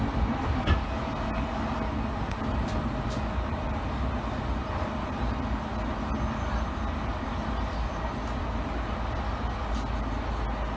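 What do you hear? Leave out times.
Running noise of an electric commuter train at speed, heard from inside the passenger car: a steady low rumble of wheels on rail with a few faint clicks from the track.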